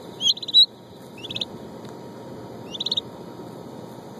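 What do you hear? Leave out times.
Turkey poults peeping.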